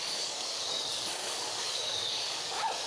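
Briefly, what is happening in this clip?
Steady high-pitched drone of forest insects.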